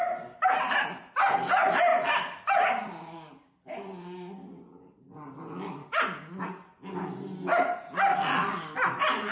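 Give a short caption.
Puppies play-fighting, barking in quick runs of short barks.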